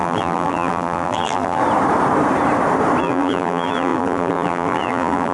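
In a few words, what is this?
waterbird flock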